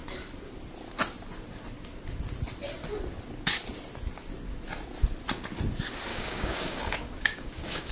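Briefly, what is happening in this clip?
Cardboard graphics-card box being handled.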